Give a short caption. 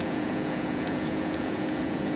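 Airbus A310's wing-mounted turbofan engines at climb power just after takeoff, heard inside the cabin over the wing: a steady drone with a constant low hum.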